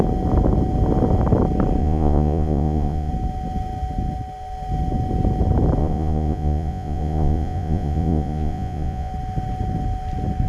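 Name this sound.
wind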